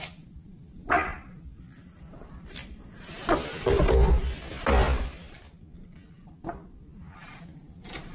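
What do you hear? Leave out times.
Pages of a large illustrated book being turned by hand: a series of short paper flaps and slaps.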